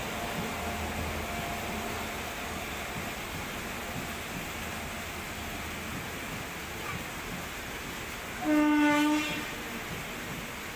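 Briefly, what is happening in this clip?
LHB passenger coaches of an electric-hauled express rolling slowly out of a station, a steady rumble of wheels on rail.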